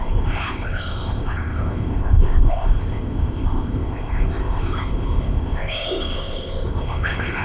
Children playing and chatting. The sound of motorbikes, cars and buses near by. The square is situated next to Agoniston Politechiniou street.
Kerkira, Greece, 16 April 2019, ~12:00